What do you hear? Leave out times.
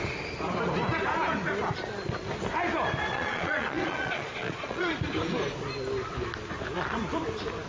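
Men's voices calling and shouting across a football pitch during play.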